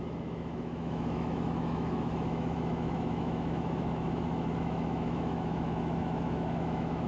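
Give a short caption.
Tri-Rail diesel locomotive idling at the platform close by: a steady, loud engine drone with a constant hum.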